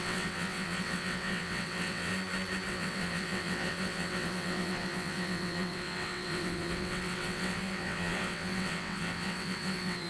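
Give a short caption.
Quadcopter motors and propellers buzzing steadily in flight, close up from a camera strapped to the frame.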